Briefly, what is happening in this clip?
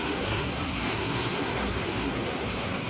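SUVs driving slowly through deep floodwater: a steady rushing wash of water pushed up by the tyres, mixed with engine noise.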